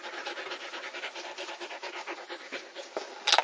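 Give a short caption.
German Shepherd puppy panting close to the microphone.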